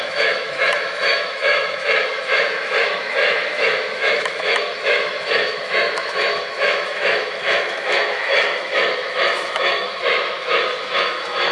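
Model 2-8-2 steam locomotive's steam sound chuffing steadily at about two chuffs a second, with a few faint clicks.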